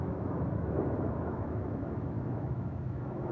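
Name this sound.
jet airliner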